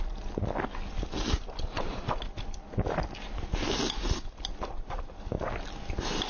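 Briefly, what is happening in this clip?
Close-miked slurping and chewing of sticky, sauce-coated spicy fire noodles: a continuous run of wet slurps, mouth noises and sharp clicks.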